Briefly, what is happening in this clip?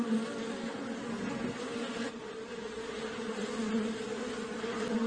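A honeybee colony buzzing on its combs.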